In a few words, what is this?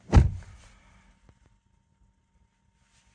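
car door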